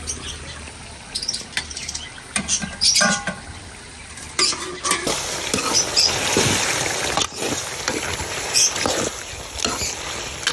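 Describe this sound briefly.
Steel spatula stirring and scraping a meat curry in a steel wok, giving irregular metal clinks and scrapes, with the masala sizzling in bursts as it fries.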